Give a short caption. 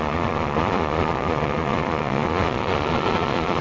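Granite CNC spindle spinning a diamond tool while an abrasive dressing stick is swept lightly against it: a steady grinding hiss over the machine's running noise, with a faint whine that drifts slightly in pitch.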